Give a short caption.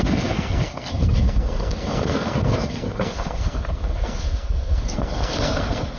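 Heavy canvas tent cover rustling and flapping as it is pulled and dragged over dry ground.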